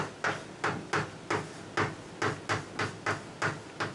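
Chalk writing on a blackboard: a run of sharp taps, about three a second, that stops shortly before the end.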